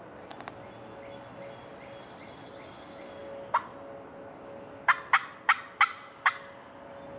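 Turkey calling: one loud note in the middle, then a run of five loud, sharp notes about a third of a second apart.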